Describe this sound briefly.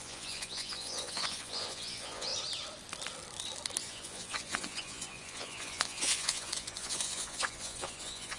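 Beef sizzling and crackling on a charcoal grill, with many sharp clicks and pops. Faint bird chirps sound a few times.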